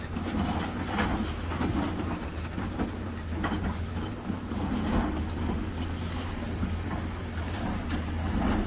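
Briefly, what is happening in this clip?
Hyundai crawler excavator's diesel engine running steadily under load, with irregular knocks and crashes of concrete and brick rubble as the building is broken down.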